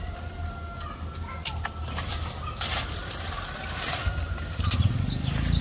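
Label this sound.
bird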